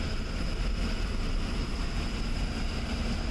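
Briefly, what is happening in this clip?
Diesel bus engine running at road speed, heard from inside the driver's cabin.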